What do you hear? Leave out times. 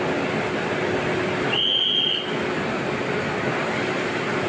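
WAP-7 electric locomotive running at standstill: a steady whirring noise with a constant hum underneath.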